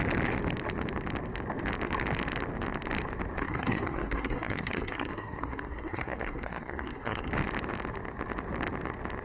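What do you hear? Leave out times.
Bicycle being ridden.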